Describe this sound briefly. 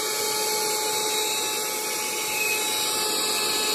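Craftsman vacuum running steadily with a constant whine, its nozzle drawing up loose crumbs of sanded foam board.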